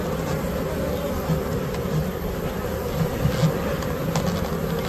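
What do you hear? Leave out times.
A mass of honeybees buzzing in a steady hum over an open Layens hive, the colony stirred up by the inspection. A few light knocks sound against the hive.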